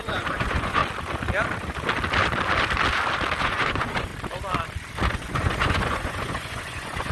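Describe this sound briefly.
Kubota compact tractor's diesel engine running at idle while the clutch is held in, with wind noise on the microphone and voices talking over it.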